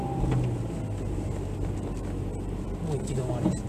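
A car's engine and road noise heard from inside the cabin as it pulls away from a stop and gathers speed, a steady low hum throughout.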